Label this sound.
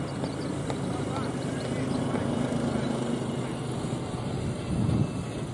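utility vehicle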